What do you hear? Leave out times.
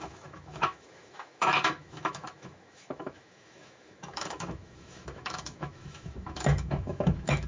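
Socket ratchet clicking in repeated strokes as a nut is tightened on a spindle through a Suzuki Hayabusa swingarm, drawing a new swingarm bearing into its bore in place of a threaded-bar bearing press. The clicks come in bursts with short pauses between strokes.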